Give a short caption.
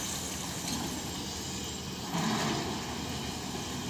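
Caterpillar hydraulic excavator engine running steadily while it digs broken rock.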